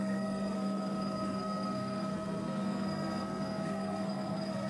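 Helicopter in steady cruise heard from inside the cabin: a loud, unchanging drone of engine and rotor noise with several steady whining tones running through it.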